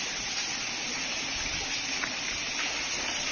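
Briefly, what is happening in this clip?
Steady outdoor background hiss with an even high-pitched band and a few faint ticks, no distinct event standing out.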